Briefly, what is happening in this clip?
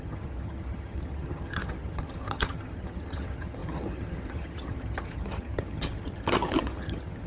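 Close-up eating sounds: chewing and biting into a rolled lahmacun, with scattered crisp clicks and crunches.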